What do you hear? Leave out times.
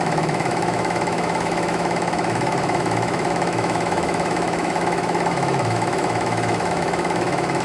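Super 8 film projector running steadily, a constant mechanical motor hum and whir.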